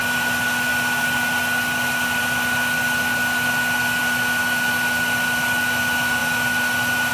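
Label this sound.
vacuum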